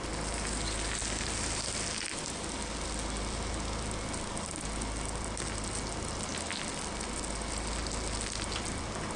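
Hot water poured from a glass kettle onto dry instant barley porridge mix in a wooden bowl: a steady hiss and crackle as the grains soak up the water, with a few sharp clicks.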